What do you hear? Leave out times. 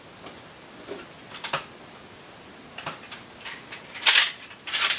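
Plastic toy blasters being handled on a wall rack: about ten short, irregular clacks and knocks as they are moved and lifted off their mounts.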